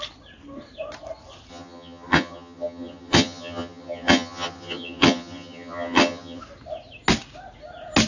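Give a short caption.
A hooked machete chopping into the green wood of a sapling's trunk.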